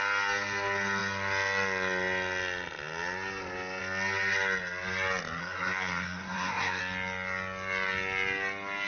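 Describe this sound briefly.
GP178 gas engine and 31x12 carbon-fibre propeller of a 116-inch Extra NG RC aerobatic plane in flight. The engine note rises and falls with throttle and with the plane's passes.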